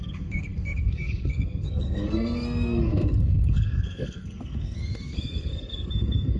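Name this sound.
cow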